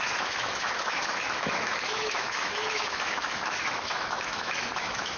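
Audience applauding.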